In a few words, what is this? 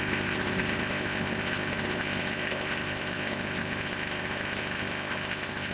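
tractor engine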